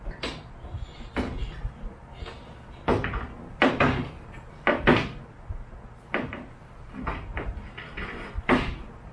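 Aluminium radiator with twin electric fans being set and shifted into a truck's front frame: a run of irregular knocks and clunks, the loudest in the middle and one more near the end.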